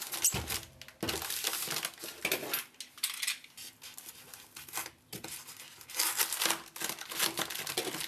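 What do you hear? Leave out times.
Packing tape tearing and plastic wrapping crinkling as a foam-packed parcel is unwrapped by hand, in irregular bursts with a few knocks from handling.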